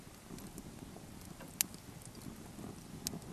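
Fire in an outdoor fire pit crackling softly, with two sharp pops, one about one and a half seconds in and one near the end.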